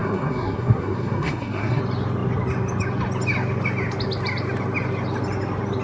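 Small birds chirping in short, quick phrases over the low, steady hum of an AgustaWestland AW109SP helicopter in flight.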